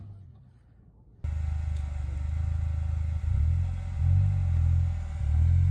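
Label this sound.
car engine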